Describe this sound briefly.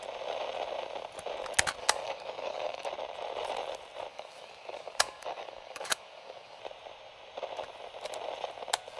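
Vintage portable FM/AM radio-cassette recorder giving off steady static hiss between stations, broken by sharp, irregular crackles and clicks as its tuning knob is turned. No station comes in.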